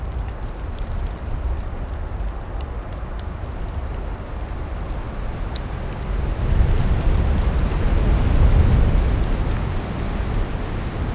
Tempelhofer Feld, Berlin, Deutschland - windy day at the poplars
an windy autumn day on the Tempelhof airfield, at the group of poplar trees.
(SD702, DPA4060)
18 November 2015, ~13:00